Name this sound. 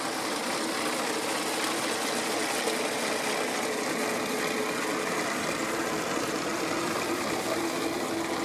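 engine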